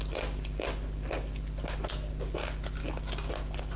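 Crunching and chewing of KFC fried chicken wings close to the microphone: irregular crisp crunches and mouth sounds, over a steady low hum.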